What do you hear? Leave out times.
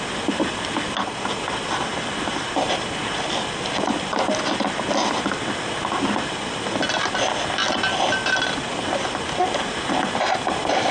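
Small plastic Littlest Pet Shop toy figures being handled and set down on a tabletop one after another: faint, irregular light taps and clicks, with a few sharper clicks.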